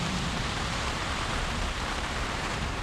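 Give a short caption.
Heavy freezing rain falling, a steady hiss over a deep continuous rumble of wind on the microphone.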